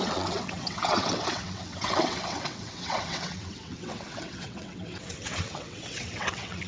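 Tall reeds and grass swishing and brushing close by, with footsteps on a wet, muddy path: a person pushing through dense reeds at the edge of a rice field.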